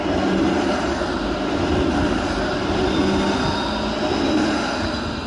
Soundscapes > Urban
ratikka3 copy
traffic, tram, vehicle